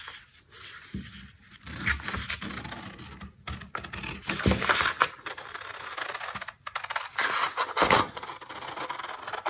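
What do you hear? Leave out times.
Scissors cutting along the outline of a paper pattern: an irregular run of short snips, with the paper rustling and crinkling as the sheet is turned between cuts.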